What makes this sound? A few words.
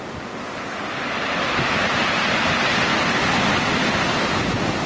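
sea waves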